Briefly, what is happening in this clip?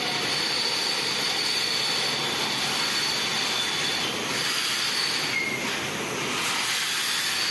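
Loud steady rumble and hiss of industrial laundry machines running, with a high whine that fades in and out.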